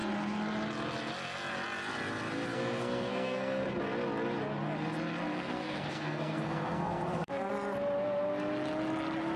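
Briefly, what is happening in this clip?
Race car engine driven hard around a circuit, its pitch climbing through each gear and dropping at the shifts, several times over.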